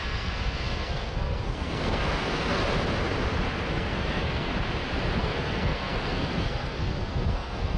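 Surf breaking and washing up a sandy beach, with wind buffeting the microphone. The wash swells louder about two seconds in.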